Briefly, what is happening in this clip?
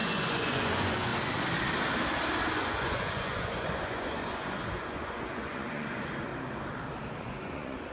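Jet airliner passing low overhead on its landing approach, gear down.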